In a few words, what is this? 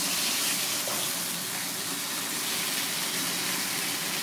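frying fish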